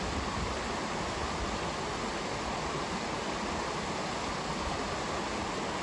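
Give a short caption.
Shallow rocky stream rushing and splashing over stones and small cascades, a steady, unbroken rush of water.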